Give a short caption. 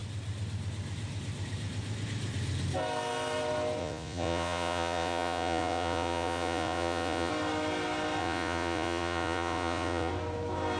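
CSX freight train passing close by. Its diesel locomotive rumbles heavily as it comes up.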